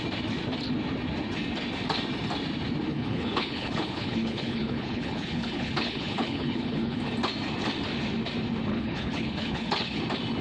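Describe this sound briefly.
Passenger train passing close by, led by a diesel locomotive.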